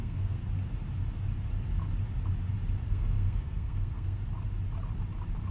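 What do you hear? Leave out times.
Car cabin noise while driving: a steady low rumble of engine and tyres on the road.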